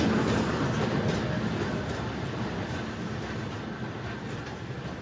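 A train rolling close past, its rumble and the clatter of its wheels over the rail joints fading steadily as it draws away.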